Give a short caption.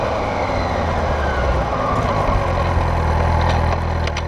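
Motorcycle engine heard close to the rear wheel while riding, with tyre and wind noise underneath.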